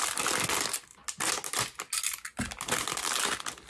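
Crinkling of a LEGO minifigure foil blind bag as it is handled and cut open with a box knife, in three irregular stretches of crackle with two short pauses.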